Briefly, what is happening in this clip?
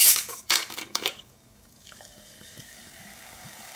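A plastic cola bottle's cap is twisted off with a few sharp clicks.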